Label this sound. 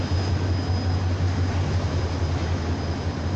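diesel train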